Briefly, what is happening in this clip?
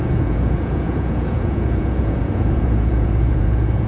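Inside a LiAZ-6213.65 articulated city bus: steady engine and road rumble.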